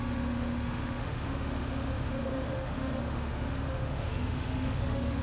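Volvo crawler excavator's diesel engine running steadily under work, a constant low rumble with a steady droning hum.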